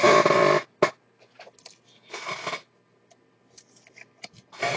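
Glossy holographic football trading cards sliding against each other as a stack is flipped through by hand: three short bursts of sliding noise, the first and loudest at the start, and a sharp click about a second in.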